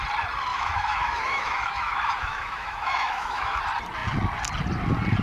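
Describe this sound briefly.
A large flock of common and demoiselle cranes calling in flight, many trumpeting calls overlapping into a dense, continuous chorus.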